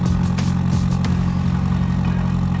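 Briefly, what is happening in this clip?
Straight-piped Nissan SR20DET turbocharged four-cylinder idling steadily and loud out of twin exhaust tips, freshly started from cold.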